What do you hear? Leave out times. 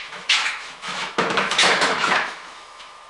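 Hammer blows on a wooden herring barrel as it is set up.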